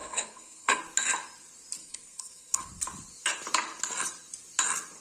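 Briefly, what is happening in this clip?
Steel pestle pounding fermented bamboo shoot in a steel mortar.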